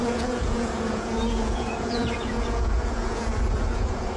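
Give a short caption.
Honeybees buzzing around an opened hive and its brood frame, a steady hum.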